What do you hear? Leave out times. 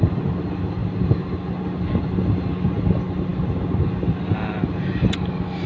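Ship's diesel engines running.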